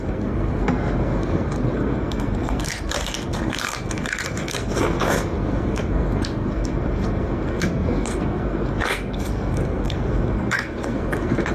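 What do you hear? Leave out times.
Close-up eating sounds of raw swimming crab: shell and leg pieces being bitten, cracked and chewed, with irregular sharp crunches and crackles over wet chewing.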